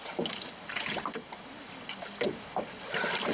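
Splashing and scattered sharp knocks as a hooked zander is scooped out of the water in a landing net beside a small rowboat.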